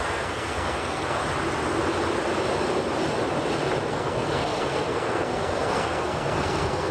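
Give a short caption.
Boeing 737-800's CFM56-7B jet engines running at taxi power, a steady jet noise as the airliner rolls slowly past on the taxiway.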